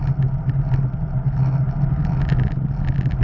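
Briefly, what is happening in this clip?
Loud, steady wind noise on the microphone of an action camera riding on a bicycle, mixed with tyre noise on the tarmac and frequent small rattles and clicks.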